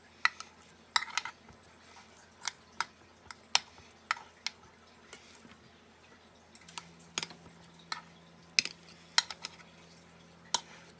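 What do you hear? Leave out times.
Metal spoon clinking and scraping against a nonstick muffin tin and a steel mixing bowl as ground meat is scooped and pressed into the cups, in irregular light clicks.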